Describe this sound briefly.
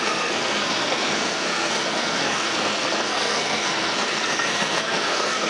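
Union Pacific coal train's hopper cars rolling past close by: a steady, loud noise of steel wheels on the rails, unchanging as the cars go by.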